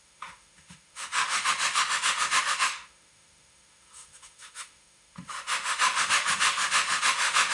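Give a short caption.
Sandpaper on a flat sanding block rubbing over a model glider wing in three spells of quick back-and-forth strokes, the last one the longest. The wing is being sanded down until the black guide lines disappear.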